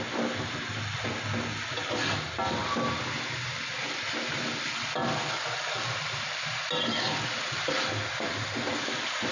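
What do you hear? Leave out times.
Chicken feet stir-fried in a chili sauce in a wok: a steady sizzle with a metal spatula scraping and knocking against the pan now and then.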